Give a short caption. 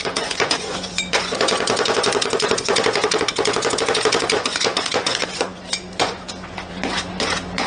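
Two metal spatulas chopping and scraping ice cream mixed with crushed cookies and cake on a steel cold plate: rapid, irregular metal clacks in dense runs.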